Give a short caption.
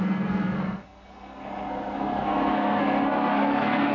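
Box truck's engine running at steady road speed, a continuous drone.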